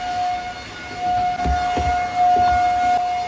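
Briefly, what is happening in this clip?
Corded handheld stick vacuum cleaner running with a steady high motor whine over a rushing air hiss.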